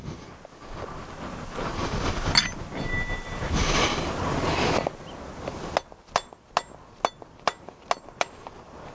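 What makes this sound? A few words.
farrier hammer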